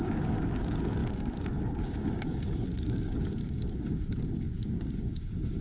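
Wind buffeting a GoPro Hero 5's built-in microphone at riding speed on a mountain bike, a loud, dense rumble with a few faint ticks over it. This is the Hero 5's heavy wind-noise pickup when mounted on a Karma Grip gimbal.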